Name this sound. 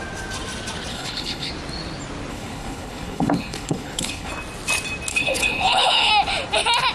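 goat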